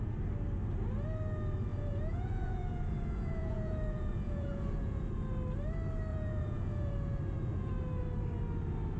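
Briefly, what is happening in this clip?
Steady engine and road noise inside the cab of a 2003 Pierce Dash fire truck under way.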